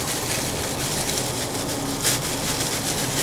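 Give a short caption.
Clear plastic bag rustling and crinkling as dried dates on a skewer are pulled out of it.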